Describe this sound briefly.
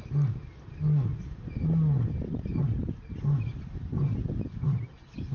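Old male lion roaring.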